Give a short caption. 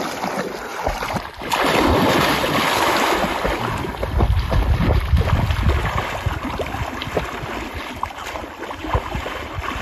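Shallow lake water splashing as a golden retriever in a life jacket bounds in and swims, with a person wading through the water.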